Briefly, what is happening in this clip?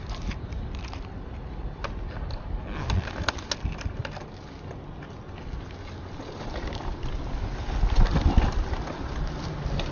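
Riding an electric scooter: wind on the microphone and road rumble.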